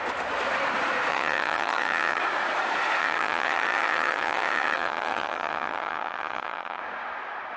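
EP07 electric locomotive and its passenger coaches passing close at speed: steady rumble of wheels on rail with a few clacks over rail joints, swelling as the locomotive goes by and easing as the coaches pass. The sound cuts off abruptly near the end.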